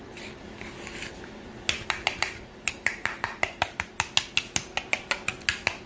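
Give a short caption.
Eating noises.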